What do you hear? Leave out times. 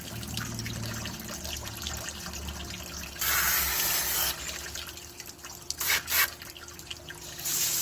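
Garden hose spray nozzle jetting water into a window air conditioner, a steady hiss and splash of spray against the unit.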